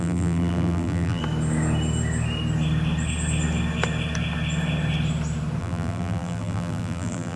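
A steady low machine hum, with birds chirping high over it and a rapid pulsing trill starting about three seconds in and lasting a couple of seconds.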